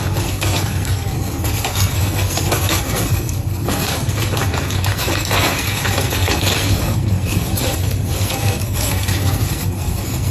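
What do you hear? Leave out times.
Gloved hands rubbing and scrunching wet hair on a mannequin head.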